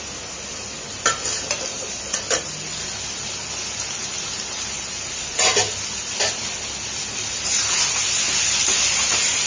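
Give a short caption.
Mutton curry sizzling as it fries in a steel kadai, with a flat metal spatula stirring and scraping against the pan in scattered clicks and knocks.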